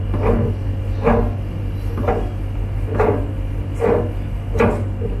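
A caster on a steel TV-cart leg being turned by hand to screw its threaded stem in. Each turn gives a short metal scrape, about once a second, nine times over.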